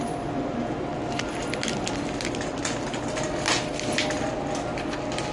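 A cat eating off the floor: irregular small wet clicks and crunches of chewing and licking, several a second, over faint room noise.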